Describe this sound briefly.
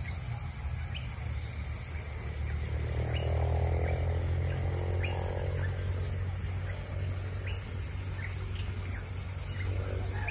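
Rural countryside ambience: a steady high insect drone with many short bird chirps scattered through it, and a few longer animal calls at intervals, over a steady low rumble.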